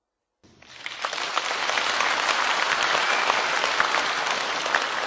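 Theatre audience applauding, a dense patter of many hands clapping that starts about half a second in.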